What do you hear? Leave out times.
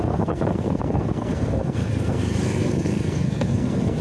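Motorcycle engine running steadily while riding along a road, heard from the rider's own bike.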